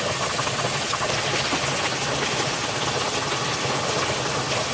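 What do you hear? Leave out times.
Water at a rolling boil bubbling steadily in a frying pan with thin pork slices in it, over a steady low hum.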